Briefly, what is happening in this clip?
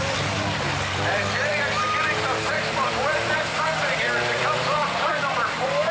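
Several racing cars' engines revving and droning together, pitches rising and falling, as the cars slide around the track on steel-plate 'skis' welded to rims in place of their rear tyres. Crowd voices mix in.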